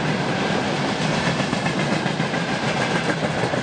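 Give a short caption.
Train passing close by.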